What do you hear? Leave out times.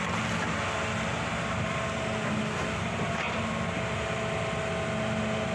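Hitachi 200-class hydraulic excavator working, its diesel engine running steadily under load as the boom and bucket dig through mud, with a steady high tone over the engine drone.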